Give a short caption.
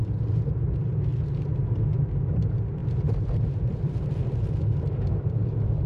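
Steady low rumble of a car driving on a wet road, engine and tyre noise heard from inside the cabin.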